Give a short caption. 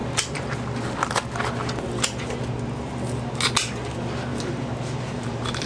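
Irregular sharp clicks and knocks of fish being handled and trimmed at a market fish stall, over a steady low hum.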